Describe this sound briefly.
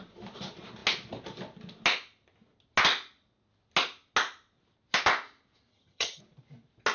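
Hands clapping.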